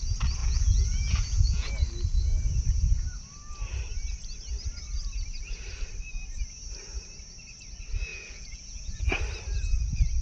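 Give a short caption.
Orchard ambience: a steady high insect chorus with many small bird chirps over it, and a low rumble and occasional knocks from the microphone being carried.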